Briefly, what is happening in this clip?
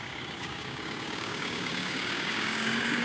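Road traffic noise.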